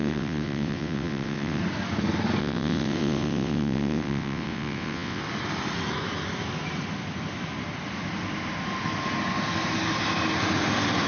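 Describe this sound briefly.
Busy port road traffic.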